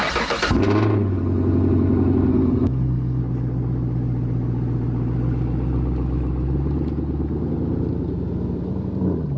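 Car engine starting: about a second of starter cranking, then it catches at a raised idle and drops to a steady lower idle about two and a half seconds in.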